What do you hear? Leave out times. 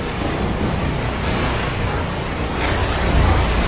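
Stormy sea ambience.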